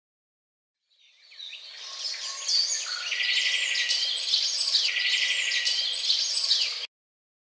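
A chorus of birds chirping and singing, with fast repeated trills over a steady background hiss. It fades in about half a second in and cuts off suddenly near the end.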